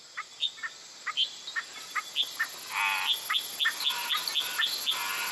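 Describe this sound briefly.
Tropical forest chorus of frogs, with many short calls repeated over and over above a steady high insect hiss.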